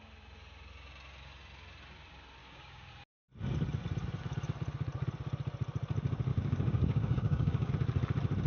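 Motorcycle engine running as it is ridden, heard from the pillion seat: a loud, steady, rapidly pulsing note that cuts in abruptly about three and a half seconds in. Before that there is a quieter low hum.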